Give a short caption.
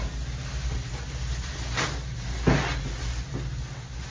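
Knocks and bumps as a folded pink folding bed is handled and set down.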